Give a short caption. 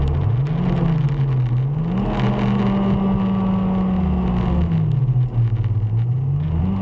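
Honda Civic Type R EP3's K20A four-cylinder engine heard from inside the cabin at speed.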